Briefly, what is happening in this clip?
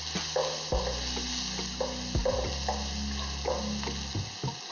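Bacon, garlic and chopped onion sizzling in hot oil in a non-stick wok while a spatula stirs and scrapes them, with frequent short scraping strokes over a low steady hum.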